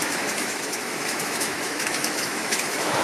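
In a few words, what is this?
animal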